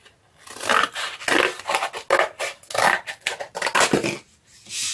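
Scissors cutting corrugated cardboard: a run of five or six crisp snipping and scraping strokes over about three seconds, then a softer rustle of cardboard near the end.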